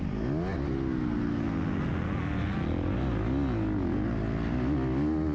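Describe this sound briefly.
KTM 250 SX-F's four-stroke single-cylinder motocross engine at race pace, its pitch repeatedly climbing under throttle and dropping off as the rider accelerates, shifts and backs off.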